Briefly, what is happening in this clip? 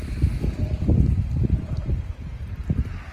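JR 209 series electric commuter train pulling out.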